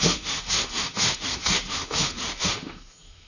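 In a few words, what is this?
hand saw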